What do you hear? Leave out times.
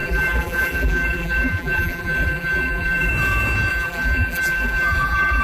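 Grade-crossing warning bells ringing steadily with the gates down as a commuter train approaches.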